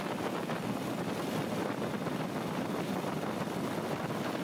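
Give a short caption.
Wind buffeting the microphone of a phone carried on a moving motorcycle, a loud rushing noise over the running of the bikes.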